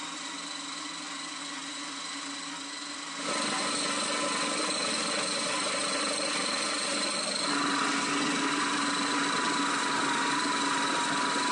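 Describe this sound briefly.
Small electric grain mill running steadily with a constant high whine as it grinds dried corn kernels into meal. Its loudness steps down and back up a few times.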